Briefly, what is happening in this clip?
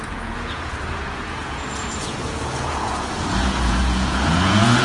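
A motor vehicle going past.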